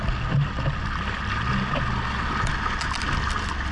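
Jet ski engine running at low speed: a steady low rumble with a mid-pitched hum. A string of sharp clicks sets in past halfway.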